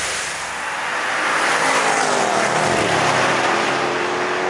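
Porsche Cayenne Turbo's turbocharged V8 running hard as the car drives past at speed on a race track. It swells to its loudest about two seconds in, then fades slowly as it pulls away.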